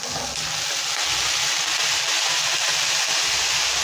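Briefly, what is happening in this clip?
Wet, water-soaked potato cubes tipped into hot oil in a non-stick frying pan.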